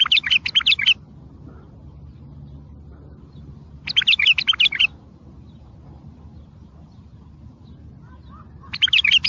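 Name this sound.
bulbul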